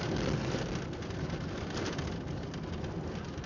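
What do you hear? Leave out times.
Inside a car driving on a rough dirt road.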